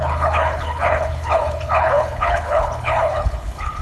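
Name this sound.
dog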